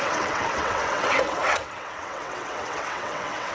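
Chicken and potato curry sizzling in a nonstick pan while a metal spatula stirs a roasted coconut-and-cashew paste in, with a few scrapes against the pan. The sizzle is steady, a little quieter from about one and a half seconds in.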